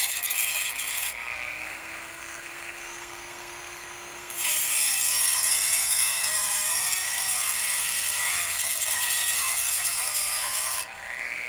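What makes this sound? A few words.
rotary tool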